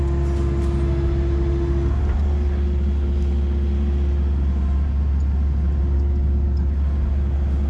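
Excavator's diesel engine running at a steady drone, with a higher steady hum that fades about two seconds in.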